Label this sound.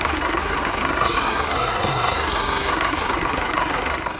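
motor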